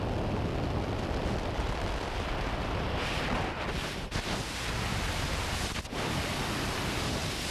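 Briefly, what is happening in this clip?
Freefall wind rushing hard over the camera's microphone as one loud, steady roar.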